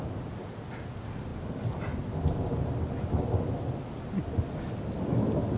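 Steady rain falling with scattered sharp drop ticks, and low thunder rumbling underneath that grows a little louder in the second half.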